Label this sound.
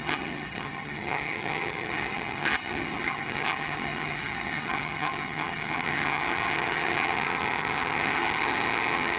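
motorcycle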